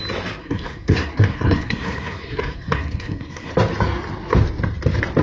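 A spatula mashing and stirring thick choux dough in a stainless steel pot as an egg is beaten in, with irregular knocks and scrapes against the pot.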